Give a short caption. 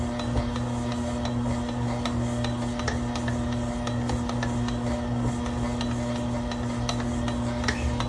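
Stand mixer running steadily at low speed, its motor humming with scattered light clicks as the dough hook kneads a stiff, still-dry bread dough in the steel bowl. It is kept on the lower speed so as not to strain the mixer.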